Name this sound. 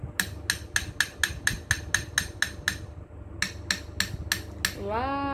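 parrot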